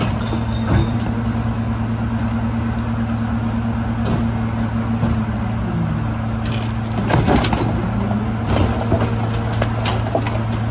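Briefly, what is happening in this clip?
Mack MRU garbage truck running its Heil 5000 rear loader's packer.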